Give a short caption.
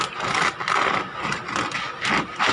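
Serrated bread knife sawing through a crusty sourdough loaf on a wooden board.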